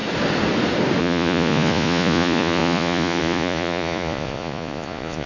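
Sea surf washing ashore: a steady rushing that eases a little past the middle and swells again near the end.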